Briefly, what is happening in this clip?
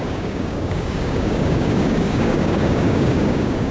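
Small waves washing onto a sandy beach.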